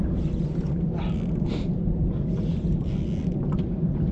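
Steady low rumble with a low hum on a small aluminium boat at sea, with a few faint knocks and scrapes.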